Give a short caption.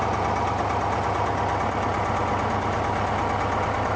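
Cessna 150's four-cylinder Continental O-200 aircraft engine running steadily.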